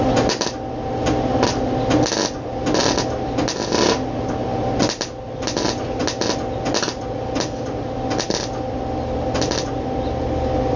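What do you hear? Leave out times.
MIG welder laying short tack welds on thin-gauge truck body sheet metal.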